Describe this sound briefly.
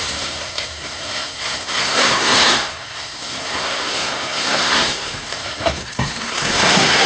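Sacks being lifted and shifted on a platform: rustling and scraping of the sack cloth.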